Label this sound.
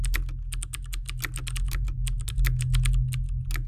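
keyboard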